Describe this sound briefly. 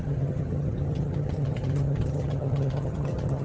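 Steady low mechanical hum from a running machine, with a few faint, irregular ticks over it.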